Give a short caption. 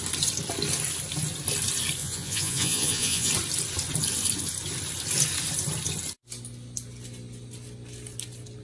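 Water from a kitchen faucet running onto a bunch of long green leaves being rinsed over a stainless steel sink.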